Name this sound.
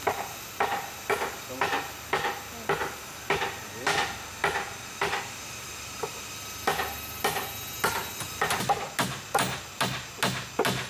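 tool striking bamboo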